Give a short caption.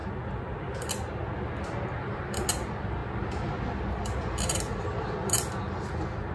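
A Gracey 15-16 curet's metal tip scraping along plastic typodont teeth in short scaling strokes, about eleven brief sharp scrapes at uneven intervals, over a steady low hum.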